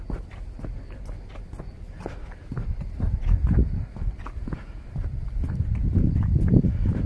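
Footsteps walking across the wooden plank deck of a footbridge, a steady run of knocking steps that grow louder in the second half.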